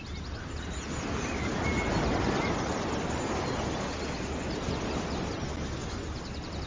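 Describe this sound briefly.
Outdoor nature ambience.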